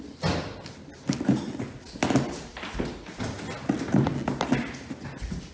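Irregular light taps and knocks of hands and small craft tools working on paper and cardboard on a wooden table, about half a dozen over a few seconds, with quieter handling noise between them.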